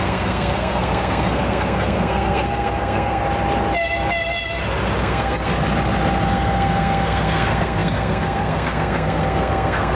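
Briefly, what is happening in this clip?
Twin-section 2M62 diesel locomotive running, with the steady low drone of its two-stroke V12 diesel engines.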